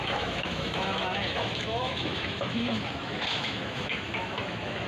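Steady hiss of running and splashing water at a fish-cutting stall, broken by a few sharp knocks and clatters, with faint voices underneath.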